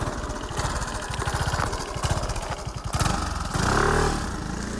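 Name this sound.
motorcycle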